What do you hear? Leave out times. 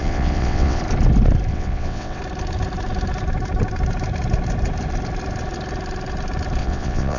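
Small outboard motor on an inflatable boat running steadily at low speed.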